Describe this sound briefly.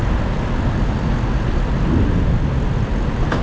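Steady traffic and road noise heard from a moving bicycle: motor vehicles and a constant low rumble, with a few brief clicks.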